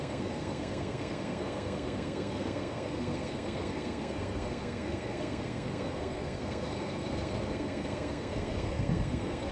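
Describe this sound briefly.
Hugger four-blade ceiling fan running steadily, with an even whoosh of air and motor noise, and a few soft low bumps.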